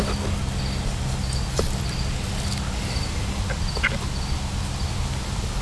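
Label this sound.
insect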